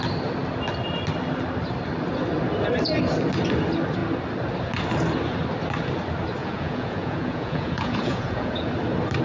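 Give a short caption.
Basketball bouncing and thudding on a hard outdoor court during a pickup game: irregular dribbles and knocks scattered throughout, with players' voices calling out now and then.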